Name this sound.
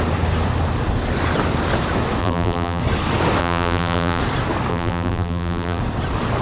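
surf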